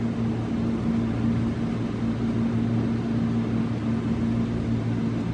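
Steady low hum over a faint even hiss, the unchanging background noise of the room; the crochet work itself makes no distinct sound.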